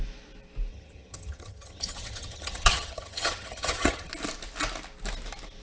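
Foil wrapper of a Donruss Optic basketball card pack being torn open and crinkled by hand. A few soft rustles come first, then a run of crackling crinkles about one and a half seconds in, loudest about a second later.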